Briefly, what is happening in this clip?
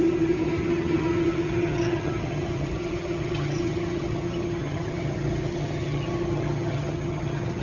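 A steady motor drone with a humming tone.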